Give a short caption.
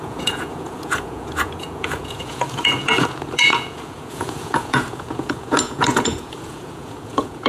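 Irregular sharp metallic clicks and clinks of a socket, extension and wrench being fitted onto a nut on a Triumph Tiger Cub engine shaft and the nut being tightened. A few of the clinks ring briefly.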